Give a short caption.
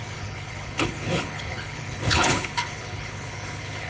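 Steady low hum at a repair bench.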